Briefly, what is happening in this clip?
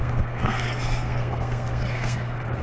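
Hands pressing and adjusting a concrete tile set in thinset on a wall: soft scraping and light knocks.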